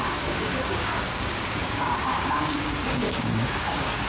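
Steady rain falling on the leaves of a garden bonsai.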